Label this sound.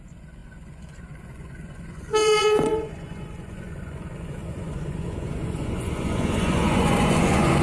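freight train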